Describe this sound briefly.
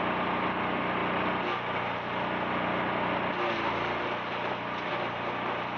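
Gasoline four-stroke engine of a Brush Master 445cc wood chipper running steadily, with a few short knocks now and then.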